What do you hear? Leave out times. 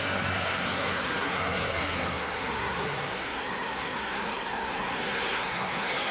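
Wheel loader's diesel engine revving up and down as its log grapple lifts and carries a heavy log.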